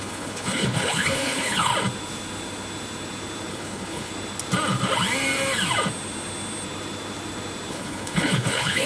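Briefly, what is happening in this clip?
JLW T1 mini CNC milling machine's X axis traversing about 5 mm and back on its ball screw.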